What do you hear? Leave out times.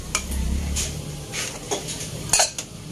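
Tableware clinking: spoons or utensils knocking against dishes and the pot in a series of about six sharp clinks, over a steady low hum.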